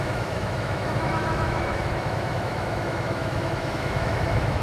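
Diesel engine of a heavy-haul semi tractor running under load as it pulls a mega load slowly toward the listener: a steady low rumble that grows a little louder near the end.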